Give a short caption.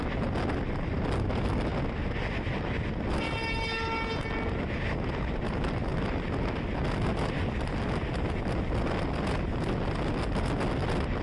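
Passenger train running at speed, heard from aboard, with wind buffeting the microphone: a steady loud rush.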